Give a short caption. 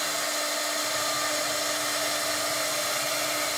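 CNC router's electric spindle running at speed, its small tapered bit cutting a carved relief into a wood panel: a steady whine of several held tones over a hiss of cutting noise.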